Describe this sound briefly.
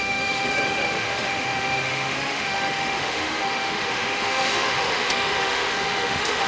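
Trenitalia E464 electric locomotive standing with its equipment running: a steady whine of several high tones, unchanging in pitch, over a low rumble.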